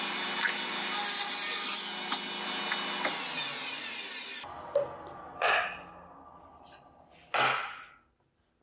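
Table saw running steadily, then winding down after being switched off, its whine falling in pitch over a second or two. Then wooden pieces knock down on the saw's metal table, once lightly and twice sharply.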